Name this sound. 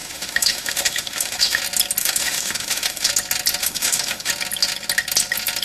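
running water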